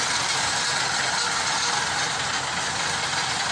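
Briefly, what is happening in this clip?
Heavy truck engine running steadily, with scattered small knocks and clicks over it.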